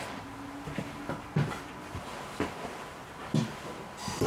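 A few light knocks as wood is handled in an antique wood cookstove's firebox, then, near the end, a handheld propane torch comes on suddenly with a loud steady hiss to light the fire.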